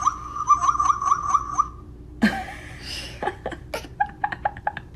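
Recorded zebra bray played from a children's sound book's small speaker: a rapid run of repeated calls, about four a second, lasting about two seconds, followed by scattered clicks and taps.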